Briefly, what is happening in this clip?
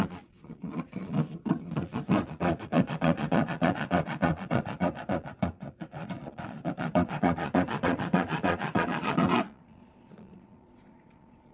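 Hand sanding of a 1947 Martin guitar's neck with a sanding block.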